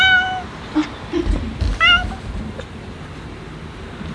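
Domestic cat meowing three times, short pitched meows about two seconds apart, the last one near the end. It is begging at a screen door to be let in and fed.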